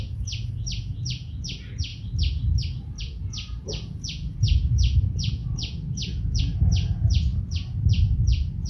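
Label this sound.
chirping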